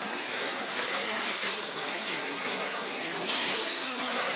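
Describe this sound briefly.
A pack of NASCAR stock cars racing past close by, their V8 engines loud and continuous, each engine note dropping in pitch as a car goes by, one after another.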